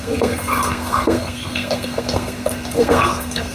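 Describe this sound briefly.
A person gulping down a drink close to the microphone.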